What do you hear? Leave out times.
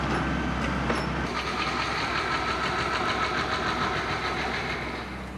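Construction machinery engine running steadily.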